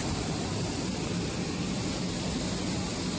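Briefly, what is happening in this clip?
Steady rushing of water pouring from a dam's discharge outlet, an even noise with no breaks.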